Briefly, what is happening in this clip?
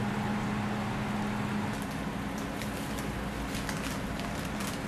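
A steady low machine hum.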